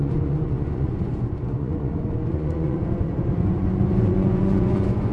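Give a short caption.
Mazda RX-8's twin-rotor Wankel engine heard from inside the cabin under hard track driving: the engine note climbs in long rises and drops back several times as the car accelerates, shifts and lifts off, over steady road and tyre noise.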